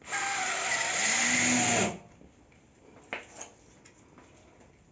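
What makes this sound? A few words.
power drill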